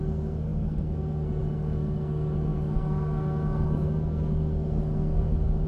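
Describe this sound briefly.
Engine of a heavy land-clearing machine running steadily, its pitch shifting slightly now and then.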